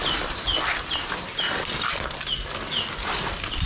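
A bird repeats short, high, falling chirps about three times a second. Scattered clicks and rustles come from a black fiber-optic drop cable being handled on a concrete floor, the sharpest about two seconds in.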